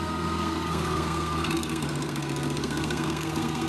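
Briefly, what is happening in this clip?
Vermeer 630 stump grinder's air-cooled engine running steadily while its cutter wheel grinds into a stump.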